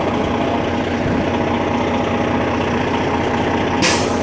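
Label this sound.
fire engine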